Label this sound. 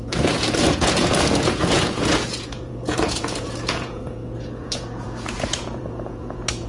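packaging crinkling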